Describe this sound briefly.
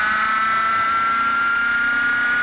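TaG kart's 125cc two-stroke engine heard onboard, its pitch climbing as it accelerates and dropping each time the driver lifts for a corner, several times over.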